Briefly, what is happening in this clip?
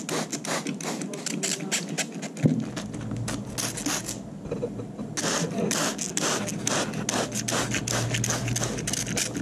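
Hand trigger spray bottle misting soil in a plastic tray.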